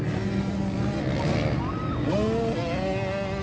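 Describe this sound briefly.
Several motocross dirt bikes' engines running on the track, their pitch rising and falling again and again as riders open and close the throttle, over a steady low engine drone.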